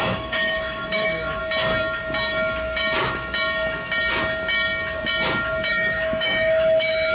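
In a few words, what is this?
locomotive bell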